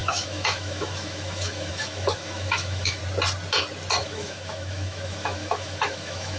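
Wooden spatula tapping and scraping against a ceramic-coated frying pan while minced garlic is stirred: irregular light clicks, a dozen or so, over a steady low hum.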